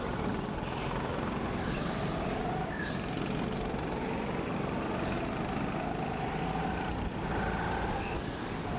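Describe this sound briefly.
Go-kart engine running hard, its pitch rising and falling with the throttle through the corners, with other karts' engines around it.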